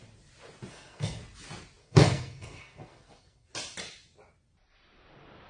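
Grapplers in cotton gis scuffling and thudding on foam mats, with a run of knocks and rustles and one loud thump about two seconds in as a body lands. From about five seconds in there is only a faint steady hiss.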